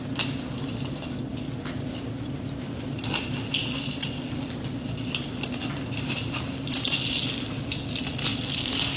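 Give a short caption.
Rustling and crinkling of an artificial pine garland and its glittered decorations being handled.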